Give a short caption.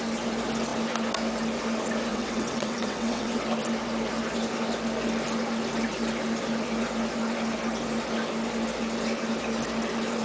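A small water pump running steadily with a low hum and water trickling.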